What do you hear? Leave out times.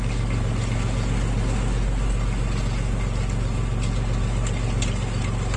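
Fishing boat's engine running steadily with a loud, even, low drone.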